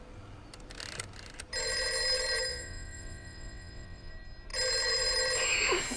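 Desk telephone ringing twice, each ring about a second long and about three seconds apart, followed by a short clatter as the handset is picked up.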